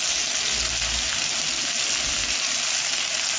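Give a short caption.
King mackerel (tanigue) steaks frying in butter in a nonstick pan: a steady sizzle.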